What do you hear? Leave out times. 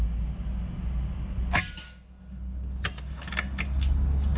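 Vulcan 3 PCP air rifle firing.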